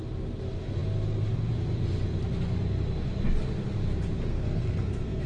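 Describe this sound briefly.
Steady engine and road drone of a moving vehicle heard from inside the cabin, its engine note shifting now and then.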